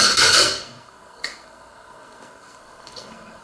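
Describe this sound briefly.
Metal pots, pans and lids clattering as they are moved about on a stovetop.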